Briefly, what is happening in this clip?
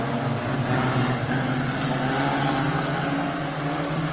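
Several banger racing cars' engines running hard as the cars lap the oval, their overlapping engine notes rising and falling as they rev and pass.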